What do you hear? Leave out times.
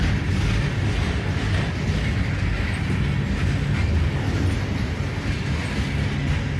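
Coal hopper cars of a freight train rolling past close by: a steady rumble and rattle of steel wheels on the rails.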